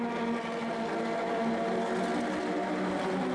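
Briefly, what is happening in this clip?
A pack of Caterham and Lotus Seven racing cars, with a few prototypes, driving past together at racing speed. Many engines run at once, their pitches overlapping, loud and sustained.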